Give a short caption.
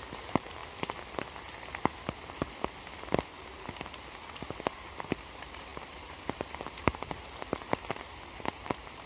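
Steady rain: a constant hiss of falling rain with many sharp, irregular taps of heavier drops.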